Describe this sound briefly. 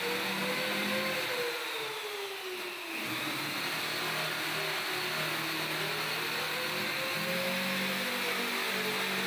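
A motor-driven machine runs steadily, its whining pitch sagging and recovering several times.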